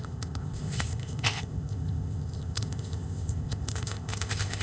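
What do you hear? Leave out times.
Drink-mix stick packet crinkling as it is handled and torn open, its powder poured into a plastic water bottle.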